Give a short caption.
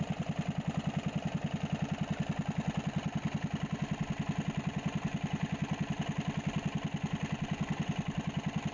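Small engine running steadily at an even speed with a fast, regular putter.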